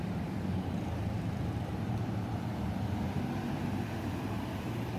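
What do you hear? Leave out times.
City street traffic: cars and motor scooters driving past.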